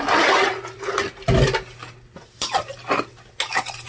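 Drinking from a large glass jar: a noisy sip near the start, a low thump about one and a half seconds in, then a string of short wet lip smacks and mouth clicks.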